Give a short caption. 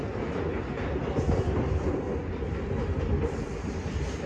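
R143 subway car in motion, heard from inside the car: a steady rumble of wheels and motors.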